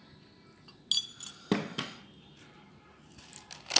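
Small clinks and knocks of a glass spice jar being handled while spice is added to the flour: a few sharp clicks about a second in, then a cluster of small clinks near the end.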